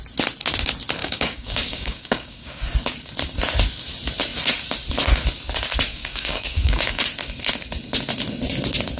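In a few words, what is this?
rake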